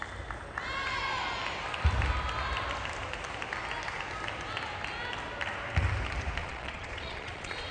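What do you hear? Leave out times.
Echoing sports-hall sound of a table tennis tournament: many short, sharp clicks of table tennis balls at play.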